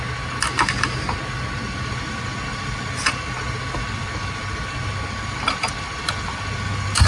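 Light scattered clicks and taps of a small hand tool and a 4-pin wire connector being worked onto a circuit board, with one louder knock near the end.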